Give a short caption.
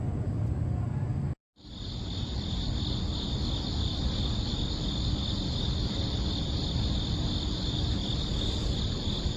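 A steady, finely pulsing insect chorus.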